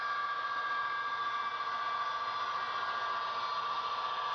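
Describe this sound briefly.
HO-scale model diesel locomotive running along the track: a steady whirring hum with two high whining tones from its motor and gears.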